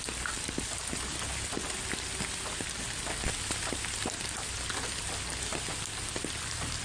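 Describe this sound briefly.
Steady rainfall: an even hiss with many separate drops ticking close by.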